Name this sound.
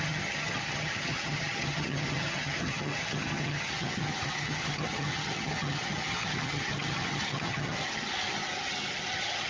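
background noise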